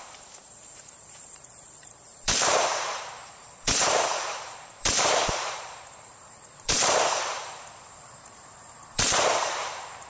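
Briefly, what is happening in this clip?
Cobray M-11 9mm pistol firing.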